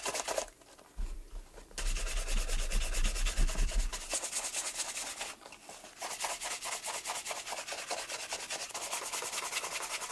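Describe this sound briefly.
Sanding of a leather shoe sole.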